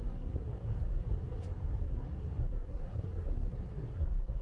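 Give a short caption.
Tram running along the line, heard from inside the passenger car: a steady, heavy rumble of wheels on rails and running gear.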